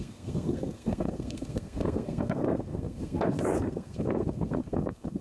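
Wind buffeting the microphone: an uneven low rumble that surges and drops every second or so.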